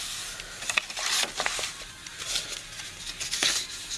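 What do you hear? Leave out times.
Cardboard box flaps and paper inserts being handled and opened: irregular rustling and crinkling with scattered sharper crackles and taps.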